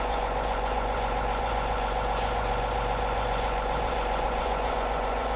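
John Deere compact tractor engine idling steadily.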